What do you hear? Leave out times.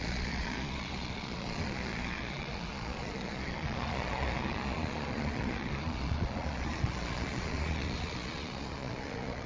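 Road traffic on a wet road.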